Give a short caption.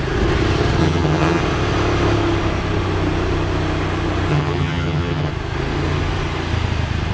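Motorbike engine running steadily while riding along a town street.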